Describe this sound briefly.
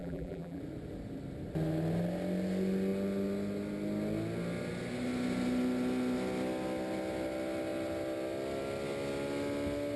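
Outboard motor pushing a small aluminum skiff, over a rushing of wind and water.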